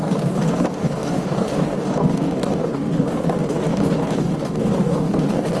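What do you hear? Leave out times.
Alpine slide cart rolling fast down a concrete track: a steady, loud rumble of its wheels on the concrete.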